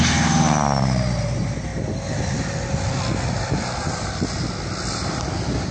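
North American T-6 Texan's radial engine and propeller passing low and close, the pitch dropping sharply over the first second or so as it goes by, then settling into a steady rumble as the plane climbs away.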